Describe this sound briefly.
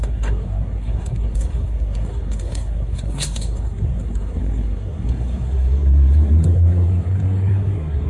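Street traffic rumbling past.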